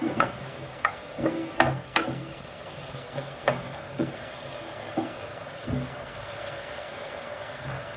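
Onion and garlic frying in oil in a metal pot, a steady sizzle, with a string of knocks and clunks as pieces of calf's trotter are set into the pot, most of them in the first half and a duller thump about five and a half seconds in.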